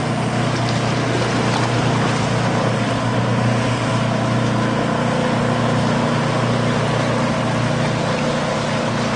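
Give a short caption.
Engines of a passing charter fishing boat, a steady low drone with several held tones, over the rush of its bow wake and the waves.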